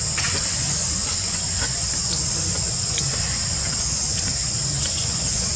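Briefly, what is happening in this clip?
Steady, unbroken high-pitched chorus of insects, with a low rumble underneath and a few faint sharp clicks.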